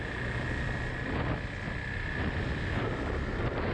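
Wind rushing over a helmet-mounted GoPro's microphone while riding, over the steady running of a KTM RC 390's single-cylinder engine. A faint steady high whine sits in the noise through most of it.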